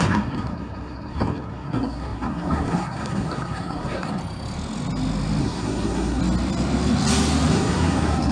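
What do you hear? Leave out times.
Rear-loader garbage truck's diesel engine idling.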